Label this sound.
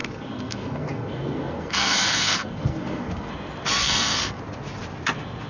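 spray can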